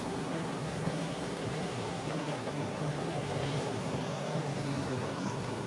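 Steady background noise with a low, even hum and no distinct events.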